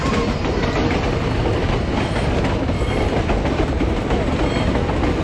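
Passenger train passing close by, a loud, steady sound of its carriages running on the rails.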